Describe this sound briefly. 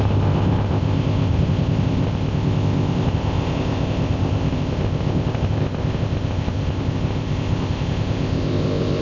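Cessna light aircraft's piston engine and propeller at full takeoff power, heard inside the cabin as a loud, steady drone, as the plane rolls down the runway and climbs away.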